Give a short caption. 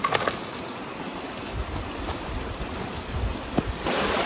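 Shallow stream running over rocks, its rush stepping louder and quieter at several points, with a few sharp knocks here and there.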